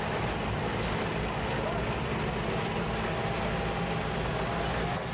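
A road-rail excavator fitted with a Fassetta track attachment runs steadily. Its diesel engine and machinery make a loud, constant din with a low hum.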